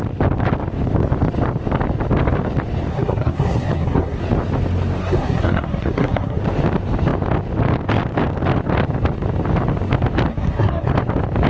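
Wind buffeting hard on the microphone of a moving Kymco Xtown 300i maxi-scooter, its single-cylinder engine running under the wind noise as it climbs.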